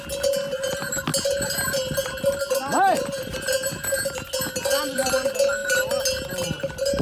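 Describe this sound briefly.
Harness bells on a string of pack ponies ringing and clinking steadily as the animals walk.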